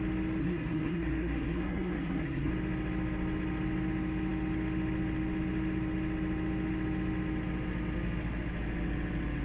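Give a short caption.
Tractor engine running steadily under load, close up, as the tractor moves the flatbed truck along.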